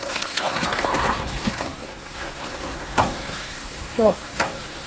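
Water running and splashing with a steady hiss, with a few sharp knocks and a short voiced sound over it.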